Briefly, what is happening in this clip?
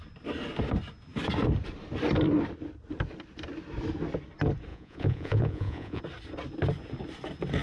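Hollow plastic intake housing being worked into an engine bay by hand: a run of irregular sharp knocks and clicks as the plastic bumps and scrapes against the surrounding parts.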